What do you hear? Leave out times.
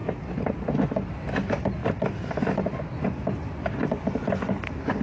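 Many irregular light clicks and knocks of hands handling the plastic coolant expansion tank and nearby parts in a car's engine bay.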